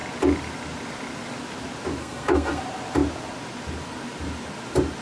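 A few sharp, light clicks and knocks of hard plastic at irregular intervals, from the plastic console part and the welding iron's tip being handled during plastic welding, over a faint steady hiss.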